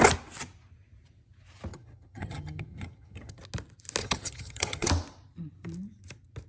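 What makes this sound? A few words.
packing tape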